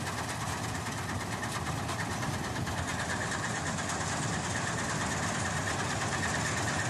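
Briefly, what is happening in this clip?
Gurdial 651 combine harvester's diesel engine and threshing machinery running in a loud, steady din while cutting soybean.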